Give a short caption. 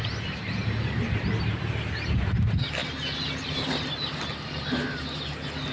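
Small birds chirping over and over in the background, over a steady low hum.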